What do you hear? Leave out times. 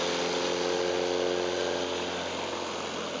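ULPower UL260i four-cylinder, air-cooled, direct-drive aircraft engine and propeller running at power as the plane rolls past on the runway.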